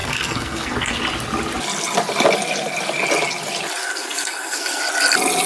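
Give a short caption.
Soapy wash water draining out of a Giantex portable washing machine through its drain hose, gushing and splashing into a sink basin and down the drain.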